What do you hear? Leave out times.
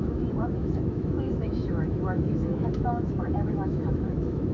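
Steady cabin rumble of an Airbus A319-132's IAE V2500 engines and airflow, heard inside the cabin from a seat over the wing during the climb after takeoff. A faint flight-attendant announcement runs over it through the PA.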